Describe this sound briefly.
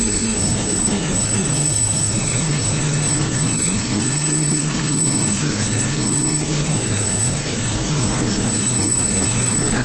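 Steady electrical hum with fixed tones from the nest camera's audio feed.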